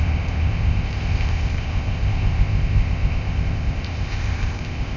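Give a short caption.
Steady low rumble, with faint thin high tones drifting in and out.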